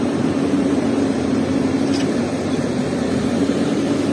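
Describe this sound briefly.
Diesel engine of a Hyundai 220LC crawler excavator running at a steady pitch over a broad rushing hiss.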